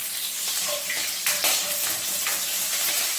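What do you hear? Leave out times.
Mustard seeds and water-soaked chana dal frying in hot oil in a nonstick pan: a steady sizzle with scattered crackles and pops, stirred with a silicone spatula. The spluttering comes from the water the soaked dal carries into the oil.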